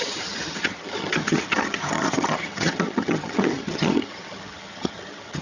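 Cardboard product box handled and turned over in the hands: rustling with a run of light knocks and scrapes for about four seconds, then two faint clicks.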